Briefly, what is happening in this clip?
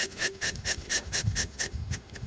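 A hooked rubber-tapping knife shaves a thin strip of bark from the tapping cut of a para rubber tree.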